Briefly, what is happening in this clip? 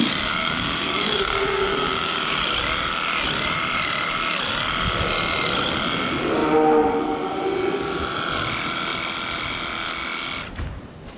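Electric cattle clippers running with a steady high whine while trimming a cow's tail switch, the pitch wobbling slightly as the blades work through the hair.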